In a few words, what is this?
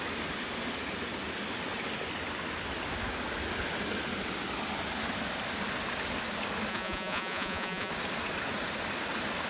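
stream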